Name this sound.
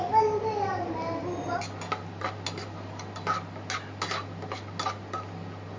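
spoon in pan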